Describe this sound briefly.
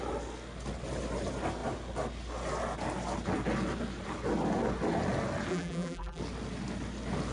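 Garden hose spray nozzle jetting water against an inflatable vinyl pool, the spray noise swelling and fading as the jet moves over the plastic.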